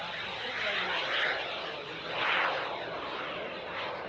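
Jet-powered Super Salto sailplane's small jet engine running at climb power as the glider pulls up and away after takeoff: a steady rushing jet noise that swells to its loudest about halfway through.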